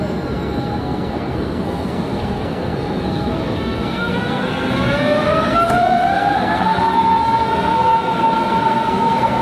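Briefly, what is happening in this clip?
Berlin S-Bahn class 481 electric train pulling away from the platform.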